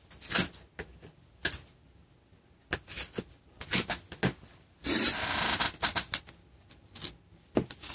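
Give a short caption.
Pieces of duct tape being handled and folded: scattered short crinkles and taps.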